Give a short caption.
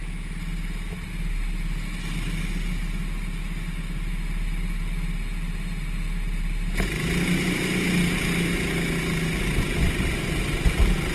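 A go-kart engine running beneath the onboard camera, revving up as the kart pulls away and carrying on steadily as it laps the track.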